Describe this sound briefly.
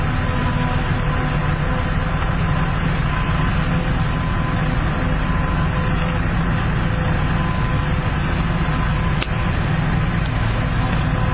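Self-propelled Claas forage harvester chopping grass for silage, its engine and cutting gear running steadily, with a tractor pulling the trailer alongside.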